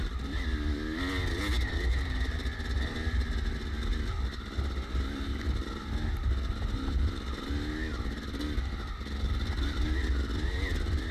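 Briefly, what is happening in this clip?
Kawasaki KX250 dirt bike engine running under load, its revs rising and falling over and over as the throttle is worked. A steady low rumble sits underneath.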